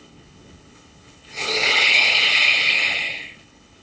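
A person breathing out audibly through the mouth in one long exhale, starting about one and a half seconds in and lasting about two seconds. The breath is paced to a yoga movement, shifting back from a low lunge.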